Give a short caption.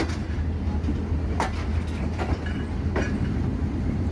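Passenger train coaches rolling into a station, heard from an open coach door: a steady low rumble with the wheels clicking irregularly over rail joints and points.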